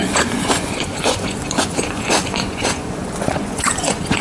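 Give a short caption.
Close-miked biting and chewing of an egg-omelette and onion wrap roll, with many short, sharp crunches scattered throughout.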